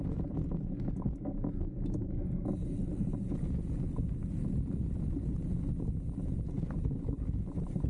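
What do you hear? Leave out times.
Mountain bike being ridden over slickrock: steady low wind noise on the microphone mixed with tyre noise and frequent small rattles and knocks from the bike.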